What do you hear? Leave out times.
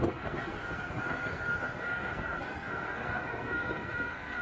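Freight locomotive's air horn sounding for a grade crossing as the train approaches.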